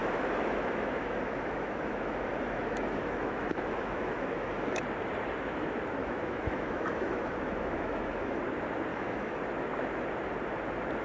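Steady rushing of fast-flowing river current along the bank, an even noise that does not change, with two faint ticks near the middle.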